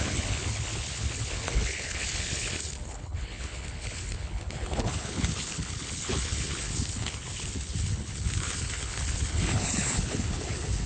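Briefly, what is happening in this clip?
Hot dogs sizzling on a wire grill basket over campfire coals, a steady hiss with the fire crackling now and then.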